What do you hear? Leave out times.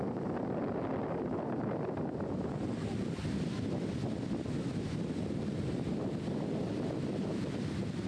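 Strong wind buffeting the phone's microphone, with surf washing on the shore beneath it.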